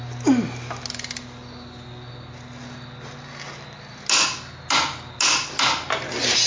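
Hand ratchet turning the wheel's lug nuts. A sharp click about half a second in is followed by a quick run of ratchet clicks, then five loud rasping ratchet strokes in the second half. A steady low hum lies underneath.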